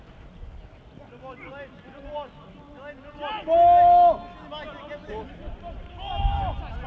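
Rugby league players shouting calls to each other across the pitch, with one loud, long held shout about three and a half seconds in as a tackle goes in, and a second shorter shout with a dull thump near the end.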